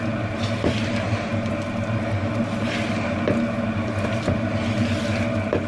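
Silicone spatula stirring wet bread dough in a plastic mixing bowl, with three sharp knocks of the spatula against the bowl spaced a few seconds apart, over a steady low hum.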